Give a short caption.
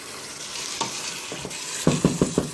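Chicken pieces and onions sizzling as they fry in a stainless steel pot, stirred and turned with a spoon.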